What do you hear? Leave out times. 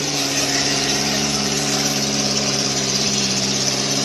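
Off-road 4x4's engine running at low, steady revs as it crawls through mud.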